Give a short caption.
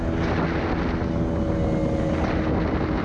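Jet outboard motor of an aluminium jon boat running at speed.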